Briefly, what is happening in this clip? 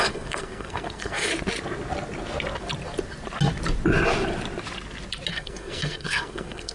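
Close-miked chewing and mouth sounds of a person eating saucy seblak, with short clicks of a spoon and fork against the plate.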